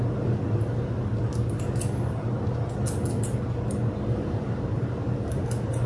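Plastic wrap crinkling and rustling in three short bursts as it is pulled around a canvas and taped down underneath, over a steady low hum.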